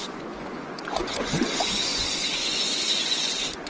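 Fly reel's click-and-pawl drag buzzing for about two and a half seconds, starting about a second in, as a hooked rainbow trout runs and takes line; river flow hisses underneath.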